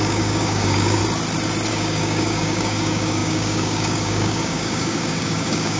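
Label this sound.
engine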